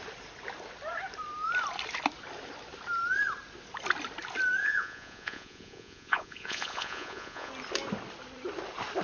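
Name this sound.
water splashing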